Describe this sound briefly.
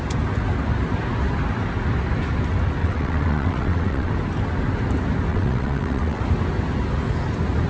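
Steady road traffic rumble.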